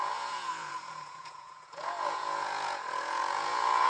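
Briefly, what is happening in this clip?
Dirt bike engine faintly idling.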